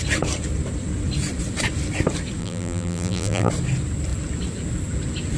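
Chef's knife slicing raw chicken breast into strips on a wooden chopping block, the blade knocking on the wood five times at uneven intervals with softer cutting ticks in between.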